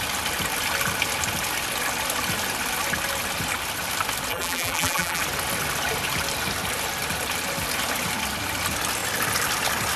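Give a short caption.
Water trickling steadily over rocks into a shallow pool, a small stream running without a break.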